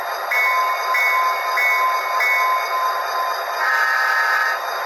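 Model locomotive sound from an HO-scale Union Pacific rotary snowplow's Tsunami sound decoder: a locomotive bell rings four strokes about two-thirds of a second apart. About four seconds in comes one short, louder horn blast, over a steady background hiss.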